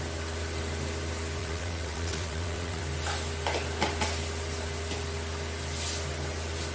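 Cumin seeds sizzling in hot mustard oil in a kadai, a soft even frying hiss with a few faint crackles around the middle, over a steady low hum.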